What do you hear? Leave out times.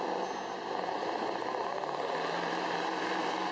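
Diesel semi-truck engine running hard at high revs under load as it pulls a weight sled.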